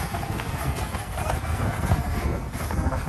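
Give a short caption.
Wind buffeting the microphone: a loud, gusting low rumble that rises and falls unevenly.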